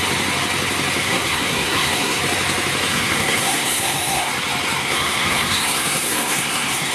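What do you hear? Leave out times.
Band sawmill running steadily, its machinery giving a constant hum with a steady higher whine.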